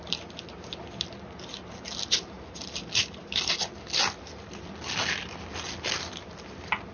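Newspaper wrapping crinkling and tearing in irregular bursts as it is peeled off a potted plant, with a few louder crackles in the middle.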